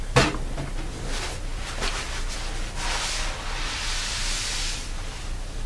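Two light knocks right at the start, a few faint clicks, then a soft rustling hiss for about two seconds from the middle on: handling noise of someone moving things about at a desk.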